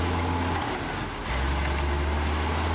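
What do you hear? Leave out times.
Komatsu crawler bulldozer's diesel engine running under load as it pushes soil.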